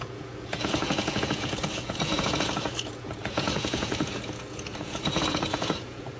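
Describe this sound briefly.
Dough-sheeting machine running.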